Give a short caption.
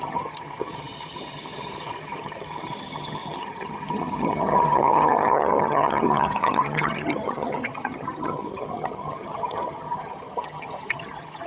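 Scuba diver breathing through a regulator, heard through an underwater camera housing.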